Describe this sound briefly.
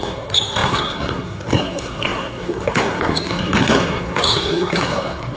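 Badminton doubles play.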